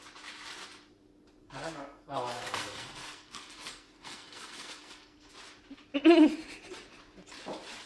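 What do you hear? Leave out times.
Newspaper rustling, crinkling and tearing in irregular bursts as items wrapped in it are unwrapped.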